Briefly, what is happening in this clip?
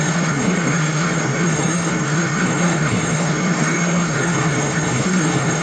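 Steady mechanical drone of a decompression chamber's pump running, even in pitch and level throughout.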